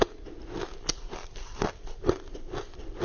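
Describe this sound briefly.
Close-up crunching of crumbly green frozen sweet ice, scooped with a metal spoon and bitten and chewed, many sharp crunches in quick succession.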